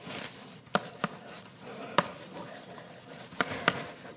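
Chalk writing on a blackboard: soft scratching strokes broken by a handful of sharp taps as the chalk strikes the board.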